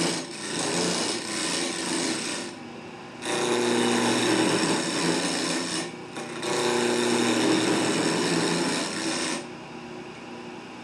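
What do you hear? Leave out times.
Wood lathe spinning a wooden spindle blank while a hand-held turning tool cuts it round.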